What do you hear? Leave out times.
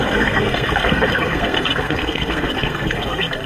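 Scuba diver breathing through a regulator underwater.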